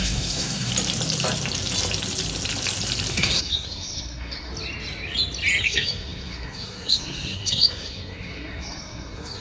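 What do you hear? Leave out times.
Breaded chicken cheese balls deep-frying in hot oil.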